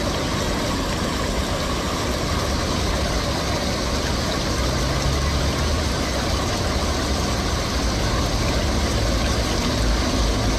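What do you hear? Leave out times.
Steady rush of flowing river water.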